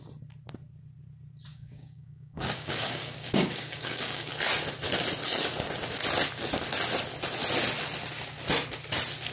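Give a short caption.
Plastic mailer and packaging bag crinkling and rustling as it is opened and the clothes inside are handled, with sharp crackles.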